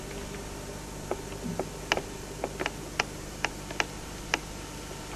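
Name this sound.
budgerigar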